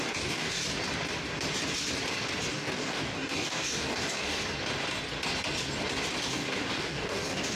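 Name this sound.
passenger train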